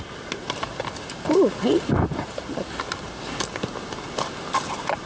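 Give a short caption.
Close handling noise from a camera being moved about in a car: irregular clicks, knocks and rustling, with short bits of low talk.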